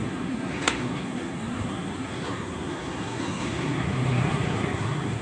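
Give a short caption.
Roadside traffic.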